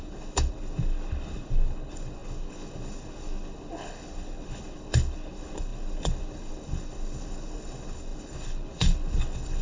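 Trading cards being shuffled and handled by gloved hands: scattered light clicks and card-edge snaps, with a few sharper clicks and low thuds toward the end as the stack is tapped and set down on the table.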